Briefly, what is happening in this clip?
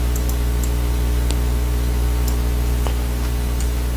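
Computer mouse clicking a dozen or so times at irregular intervals over a steady low electrical hum.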